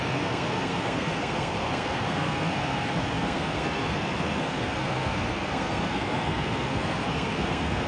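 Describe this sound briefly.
WashTec SoftCare Bravo rollover car wash's drying blowers running: a steady, even rush of air with a faint constant whine.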